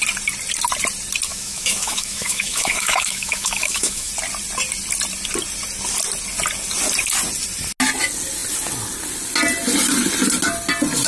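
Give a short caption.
Raw beef being washed by hand in water in an aluminium pot: water sloshing and splashing, with irregular clicks of meat and hand against the metal.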